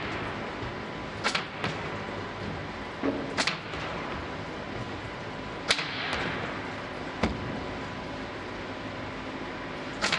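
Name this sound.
optical sorter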